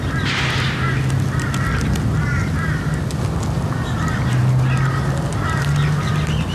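Birds calling in short, repeated warbling phrases, over a steady low hum, with faint clicks and a brief rustle about half a second in from a cat chewing grass.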